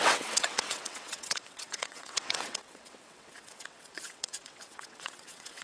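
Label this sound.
rustling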